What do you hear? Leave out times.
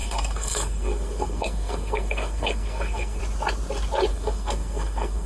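Biting and chewing a crispy, consommé-dipped birria taco shell: irregular crisp crunches.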